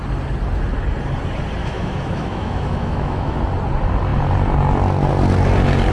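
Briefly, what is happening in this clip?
City street traffic.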